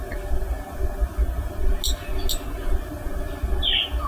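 Two computer mouse clicks about half a second apart, over a steady low hum.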